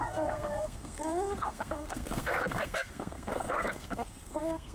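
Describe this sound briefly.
A flock of backyard chickens clucking and chattering continuously, many short calls overlapping, with scattered sharp taps among them.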